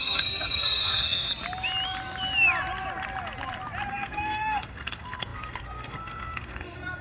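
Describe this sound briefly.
Spectators' voices shouting along the sideline during a youth football play.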